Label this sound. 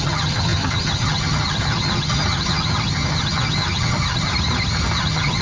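car starter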